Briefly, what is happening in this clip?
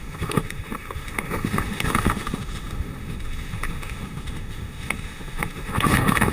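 Mountain bike rolling fast down a rocky dirt trail: tyres crunching over stones.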